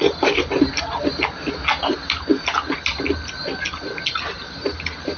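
Close-miked chewing of raw cucumber: a run of short, crisp crunches, about three a second, thinning toward the end.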